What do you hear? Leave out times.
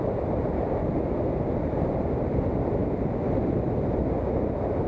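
Wind rushing over an action camera's microphone on a moving motorcycle, mixed with the bike's engine and road noise. The rumble stays loud and steady, with no changes in pace.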